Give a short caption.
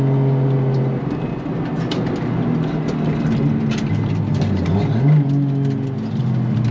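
Drift car's engine heard from inside the cabin, holding steady revs.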